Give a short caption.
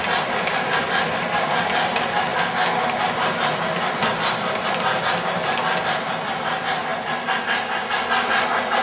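O-gauge model train rolling past on three-rail track: a rapid, even clicking of the freight cars' wheels over a steady steam hiss from the MTH Camelback locomotive's sound system.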